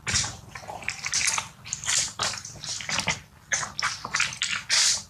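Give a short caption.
Long-tailed macaque chewing food.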